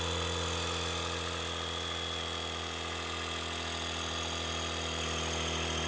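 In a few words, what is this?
air pump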